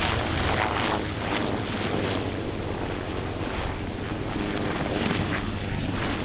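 Marine Corps UH-1Y Venom and AH-1Z Viper helicopters flying low overhead: steady rotor and turbine engine noise.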